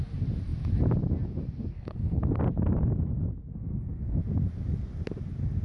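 Wind buffeting the microphone: a loud, gusting low rumble, with a few short sharp knocks in the first half and one more near the end.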